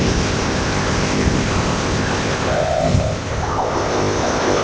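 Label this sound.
river rapids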